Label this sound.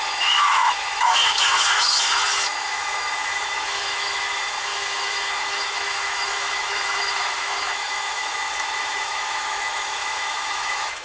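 lathe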